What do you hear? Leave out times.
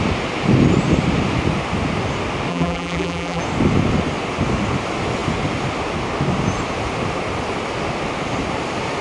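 Wind gusting against the camera microphone over a steady outdoor rushing noise.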